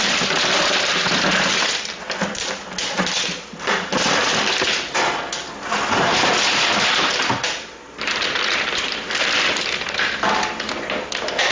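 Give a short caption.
Smooth river-washed stones poured from a plastic bucket onto a bed of smaller rock, a steady rattling clatter of stone on stone broken by a few short pauses.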